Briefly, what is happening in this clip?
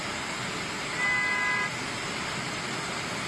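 Floodwater rushing through a street, a steady, even rushing noise.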